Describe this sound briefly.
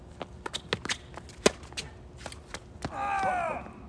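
Tennis rally on a hard court.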